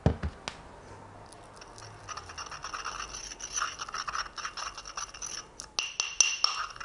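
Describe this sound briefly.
Glass stirring rod scraping and rubbing around the inside of a glass jar as it works thick blue watercolour pigment paste into medium, in continuous repeated strokes.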